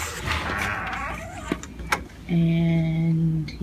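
A front door being opened: a rush of noise for about two seconds, then a sharp click. A voice then holds a steady note for about a second.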